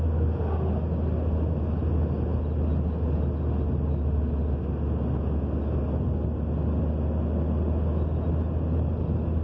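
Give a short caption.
Steady road noise inside a moving car's cabin at highway speed: a constant low rumble of engine and tyres.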